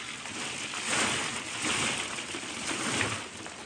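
Plastic ball-pit balls rattling and clattering against each other as a baby clambers through them, in irregular surges that grow louder about a second in.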